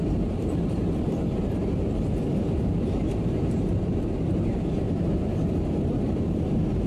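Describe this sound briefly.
Steady low rush of engine and airflow noise heard inside the cabin of an Airbus A320 on short final, coming down to the runway.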